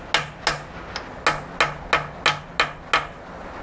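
Hammer tapping a socket used as a driver, seating a press-in oil galley plug into the International Harvester D-179 engine block: about three sharp metallic strikes a second, which stop a little after three seconds.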